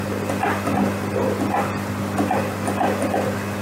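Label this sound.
mouse click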